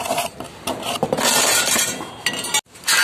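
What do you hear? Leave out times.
Galvanized steel mounting bracket parts, nuts and bolts clinking and scraping as they are handled in a cardboard box, in irregular bursts, mixed with crinkling of a plastic packaging bag.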